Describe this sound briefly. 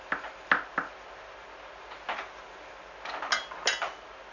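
Kitchen knife knocking against a chopping board and clinking on kitchenware: a few sharp, separate knocks.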